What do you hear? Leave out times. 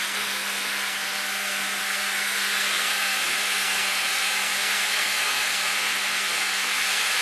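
FIMAKSAN Fİ.120/HDG vertical band saw cutting a log carried on its Fİ.130/HKD.3 carriage: a steady motor hum under the hiss of the blade through the wood, slowly growing louder.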